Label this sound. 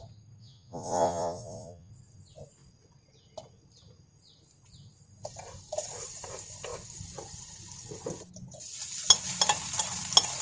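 knife chopping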